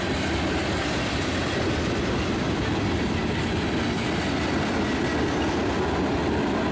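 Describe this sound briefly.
CSX manifest freight train of boxcars, tank cars and covered hoppers rolling past, a loud steady rumble of steel wheels on rail with clickety-clack over the rail joints.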